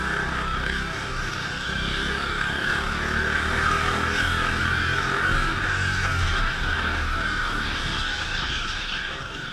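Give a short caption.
Go-kart engine running continuously on a lap, heard from on board the kart; the level dips slightly a few times, as when easing off for corners.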